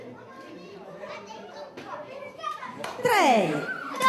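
Children's voices chattering in a hall, then from about three seconds in loud, repeated cries that swoop down in pitch.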